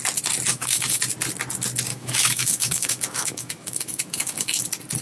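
Aluminium foil crinkling in the fingers as small pieces are pinched and twisted together: a rapid, irregular run of faint crackles.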